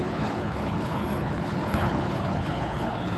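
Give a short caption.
Steady cabin noise inside a 2007 Blue Bird Vision school bus, with its CAT C7 diesel engine running.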